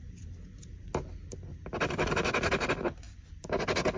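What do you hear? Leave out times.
A scratch-off lottery ticket clipped to a hardboard clipboard, its coating scraped off with the tip of a pen.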